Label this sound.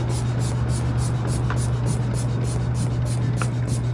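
fur rubbing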